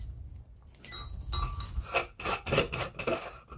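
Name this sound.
multimeter probes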